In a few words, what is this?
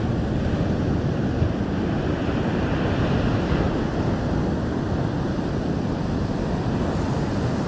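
surf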